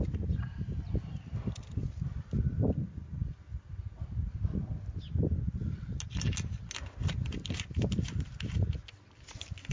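Wind buffeting the microphone in uneven gusts, with scattered clicks and taps of hand tools against the compressor's oil sight-glass fitting, busiest about two-thirds of the way in.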